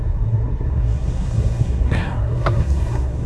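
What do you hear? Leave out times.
Steady low rumble of a car driving slowly on a tarred road, heard from inside the vehicle.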